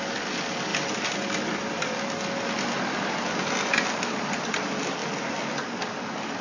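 H0-scale model Peter Witt streetcars running on their track: a faint steady motor whine under a hiss, with scattered light clicks from the wheels over rail joints and switch points, and one sharper click a little past halfway.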